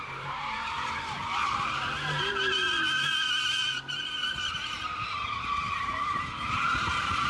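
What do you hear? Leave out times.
Pickup truck doing burnout donuts: its tyres squeal without a break, the squeal wavering up and down in pitch, with the engine running hard beneath.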